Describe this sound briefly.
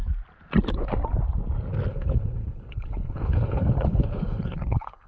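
Muffled rushing and knocking of moving water heard through a submerged action camera, loud and uneven.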